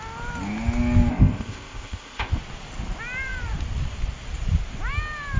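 An animal calling: three high, arching calls that rise and fall in pitch, near the start, a little past halfway and near the end, with a lower-pitched call about half a second in.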